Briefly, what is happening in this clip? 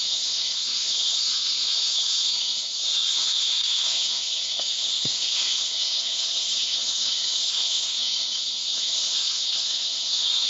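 Liquid nitrogen flowing from a hose into the cooling tank of a CXT 353 frozen sample aliquotter, boiling off in a steady hiss while the tank is filled.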